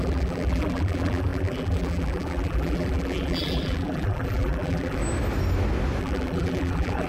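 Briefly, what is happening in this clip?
Steady low background rumble.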